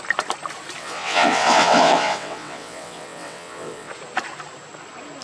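Water splashing and lapping as a baby macaque swims through a pool, with a louder burst of splashing about one and a half seconds in.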